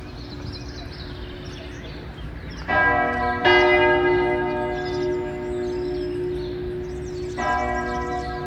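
Church bells ringing: three strokes, two close together a little before the middle and one near the end, each note humming on long after it is struck.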